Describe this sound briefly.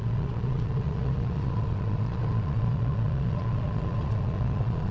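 ATV engine running steadily under way, its pitch dipping briefly several times as the throttle eases off and comes back on.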